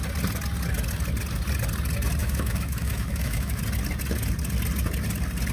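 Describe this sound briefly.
The twin Wright R-2600 Twin Cyclone radial engines of a North American PBJ-1J (B-25J) Mitchell running steadily at low taxi power as the bomber rolls past and away.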